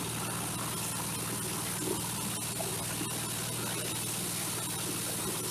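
Corn husker-sheller machine running steadily under load, its small engine and threshing drum giving a constant drone while it strips and shells corn cobs.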